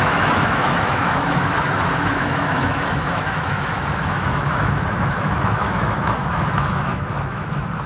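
Model passenger train running past on its track, the wheels of the coaches rolling and clattering over the rails in a steady rush that fades away near the end.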